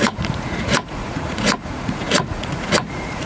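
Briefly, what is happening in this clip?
Large kitchen knife slicing a carrot into rounds on a thick wooden chopping board.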